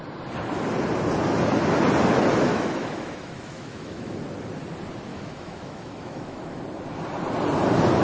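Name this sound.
rushing noise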